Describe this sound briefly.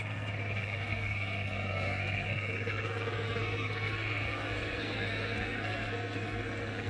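Farm tractor engine running steadily at an unchanging pitch, a constant low drone, while its cage wheels churn through a flooded rice paddy.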